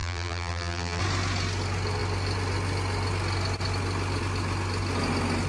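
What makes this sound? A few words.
truck engine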